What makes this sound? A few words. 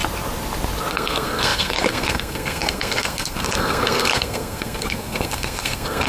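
tape and paper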